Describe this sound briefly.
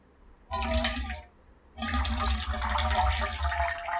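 Liquid poured from a glass bottle.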